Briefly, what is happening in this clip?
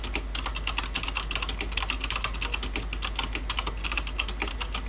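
Typing on a WASD Code v2 mechanical keyboard with Cherry MX Clear tactile, non-clicky switches, at about 50 words per minute: fast runs of key strokes broken by short pauses.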